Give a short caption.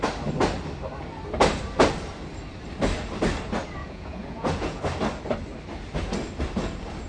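Narrow-gauge railway carriage running, heard from inside.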